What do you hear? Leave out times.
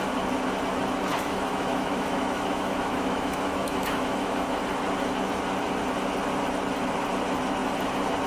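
1948 Warner & Swasey #5 ram-type turret lathe running under power: a steady mechanical hum and whine from its drive and gearing, with a few sharp clicks as the apron levers are worked.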